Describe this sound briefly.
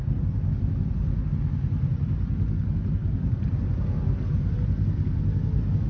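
A motor vehicle's engine running steadily, a deep continuous rumble.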